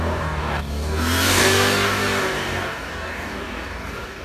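An engine revs up and eases back down, loudest about one and a half seconds in, then settles to a lower steady run.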